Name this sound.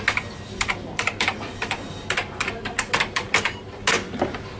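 computer keyboard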